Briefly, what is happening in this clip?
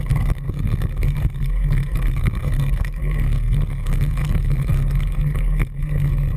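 Heavy low rumble of wind and vibration on a handlebar-mounted GoPro Hero2 as an Orange Five mountain bike rides fast over gravel and rocky singletrack. Constant small knocks and rattles from the bike jolting over stones.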